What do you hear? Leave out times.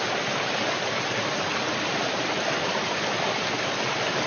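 Small mountain stream spilling over rocks in a little cascade: a steady rush of running water.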